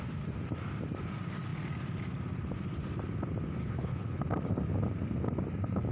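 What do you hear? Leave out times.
Wind buffeting the microphone on a moving motorcycle, over the steady running of motor scooter engines. A faint steady whine sits above the rumble.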